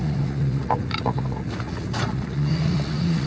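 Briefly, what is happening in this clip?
An engine drones steadily in the background, its pitch wavering slightly, with a few light clicks from a metal can and its cap being handled.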